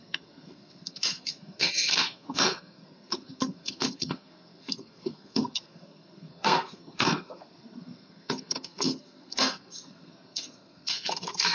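Irregular clicks and knocks of small screwdrivers being picked up, set down on a desk and turned in the screws on the plastic underside of an HP 6530b laptop, some coming in quick clusters of two or three.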